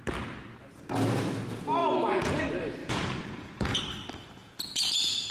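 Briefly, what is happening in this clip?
A basketball being dribbled and bouncing on a hardwood gym floor, a run of sharp thuds echoing in the large hall, with players' voices in between.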